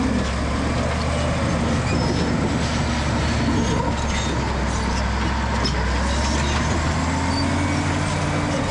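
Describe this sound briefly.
Caterpillar D7G bulldozer's diesel engine working hard as the blade pushes rock and earth, its note sagging and recovering with the load.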